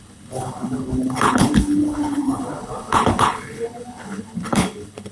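Sharp clicks from a computer mouse, three in quick succession twice and then one more, over faint, indistinct speech.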